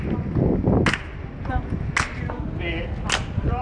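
Hand claps keeping a slow, steady beat: four sharp claps about a second apart.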